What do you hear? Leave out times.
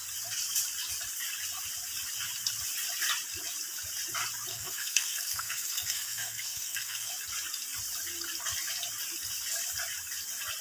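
Water dripping and trickling from a mossy rock overhang into a shallow pool: a steady splashing hiss made of many small drops, with occasional sharper plinks.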